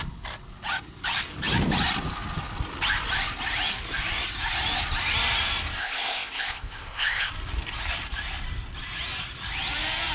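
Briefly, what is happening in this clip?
Arrma Limitless RC speed-run car passing at high speed on asphalt, its brushless motor and drivetrain giving a loud, jet-like whistling whine that swells and fades over several runs. The owner puts the whistle down to the gears at the wheel end.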